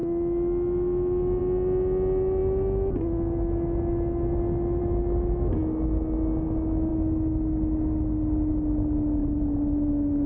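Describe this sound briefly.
Kawasaki ZX-4RR's 399 cc inline-four running through a Yoshimura AT2 slip-on exhaust.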